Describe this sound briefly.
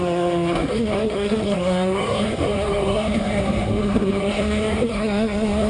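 Two-stroke shifter kart engine at racing speed.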